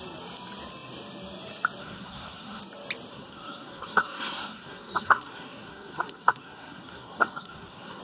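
Motor oil being poured into the sight-glass oil reservoir of a Comet APS 41 diaphragm pump: about a dozen short, faint plops and drips scattered irregularly as the stream falls into the oil and trapped air is bled out of the pump's crankcase.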